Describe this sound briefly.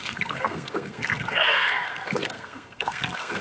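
Water splashing and sloshing at a boat's side as a yellowtail, held in the water by hand, is released and kicks away, with scattered small splashes and drips.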